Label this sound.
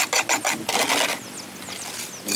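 scraping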